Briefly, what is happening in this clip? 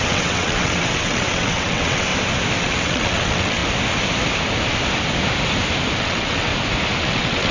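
Kivach waterfall close by, a steady loud rush of white water over rock.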